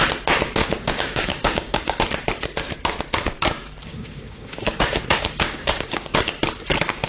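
A deck of oracle cards being shuffled by hand: quick runs of crisp card clicks and slaps, stopping for about a second near the middle and then starting again.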